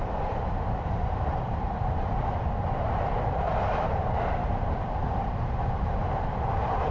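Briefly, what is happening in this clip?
Steady running noise of E129-series electric multiple-unit motor car KuMoHa E128-114 under way, heard aboard: wheels rolling on the rails with the car's rumble.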